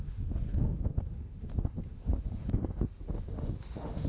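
Skis, boots and poles clattering and scraping on wet snow in many irregular clicks and knocks, over a low wind rumble on the microphone.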